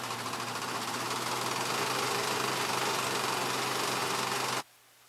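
Pfaff Hobbylock 788 serger (overlocker) running at speed as it stitches fabric, a steady motor hum with a fast, even needle rhythm. It stops abruptly near the end.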